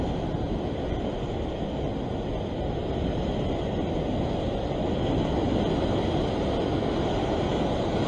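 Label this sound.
ocean waves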